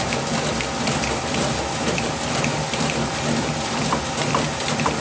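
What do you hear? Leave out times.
Aluminium alloy BBCOR baseball bat being turned by hand through a bat roller's pressure rollers during a heat-roll break-in. It makes a continuous pattering crackle of small irregular clicks, over a steady low hum.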